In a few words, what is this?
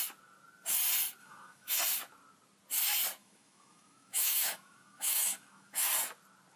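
blowing through straw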